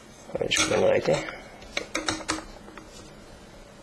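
A few light, sharp clicks in quick succession about two seconds in, as the battery cover is fitted onto a box mod, following a single short spoken word.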